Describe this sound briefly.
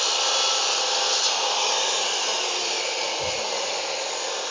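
Homemade bone-cutting saw, a 2000-watt Maktec motor driving a 7-inch, 100-tooth Makita aluminium-cutting blade, running loud and steady as it cuts through cattle bone and meat.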